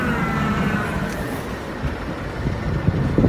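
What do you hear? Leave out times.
Jungheinrich TFG 435 LPG forklift engine running as the truck drives and turns.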